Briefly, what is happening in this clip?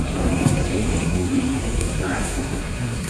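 Ambience of an outdoor futsal game.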